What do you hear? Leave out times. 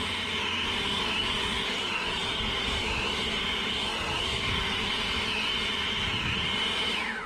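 EGO POWER+ 650 CFM battery-powered leaf blower running at high speed, a steady rush of air under a high electric fan whine that dips briefly in pitch again and again.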